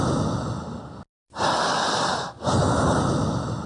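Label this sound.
breathing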